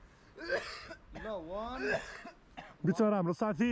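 A person clearing their throat with hoarse, cough-like rasps, with a short voiced sound between them whose pitch dips and rises. Near the end a man says "shut up".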